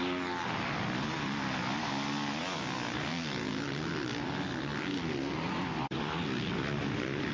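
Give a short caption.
Several off-road motocross motorcycle engines revving up and down, overlapping, as the bikes race around a dirt track.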